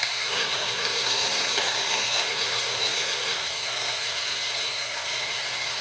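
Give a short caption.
Excello vertical milling machine running.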